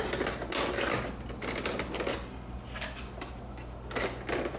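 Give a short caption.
Plastic locking tabs of a Mercedes-Benz W220 instrument cluster housing being pried apart by hand.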